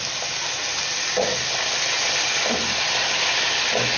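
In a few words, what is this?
frying pan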